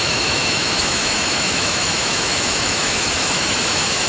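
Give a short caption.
Jet engines of taxiing F-22 Raptor and F-15E Strike Eagle fighters at low power: a steady high-pitched whine over a rushing hiss. The sound shifts abruptly a few times.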